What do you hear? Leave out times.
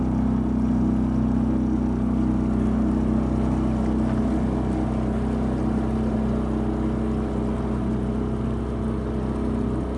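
Small boat's outboard motor running steadily at low cruising speed as the boat moves along.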